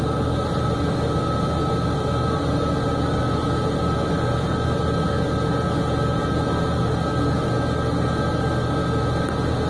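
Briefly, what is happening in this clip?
Flatbed tow truck running steadily while its winch pulls a car up the tilted bed.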